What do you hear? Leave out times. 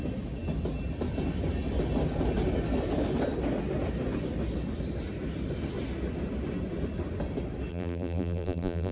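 Freight train of boxcars and covered hopper cars rolling past: a steady rumble of steel wheels on the rails.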